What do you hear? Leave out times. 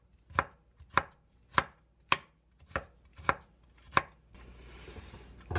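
Kitchen knife slicing carrots into thin matchsticks on a wooden cutting board.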